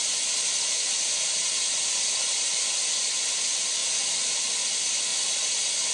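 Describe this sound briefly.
Steady hiss of water spraying out of the Schrader air valve of an Amtrol WX-250 well pressure tank. Water coming out of the air valve is the sign that the tank's bladder has failed.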